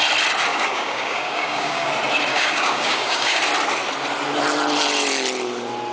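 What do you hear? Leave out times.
Formula Truck racing trucks' turbo-diesel engines going by one after another on the circuit. The engine note rises and falls as they rev through the gears, and the sound swells each time a truck passes.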